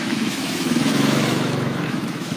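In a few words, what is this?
motor vehicle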